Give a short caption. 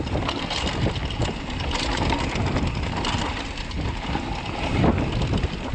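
Mountain bike riding down a dirt singletrack: tyres rolling over dirt and loose rock.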